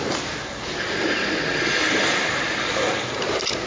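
Steady wash of ocean surf. A short sharp hiss sounds near the end.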